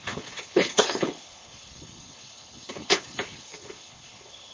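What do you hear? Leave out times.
Hand tools clanking against metal parts.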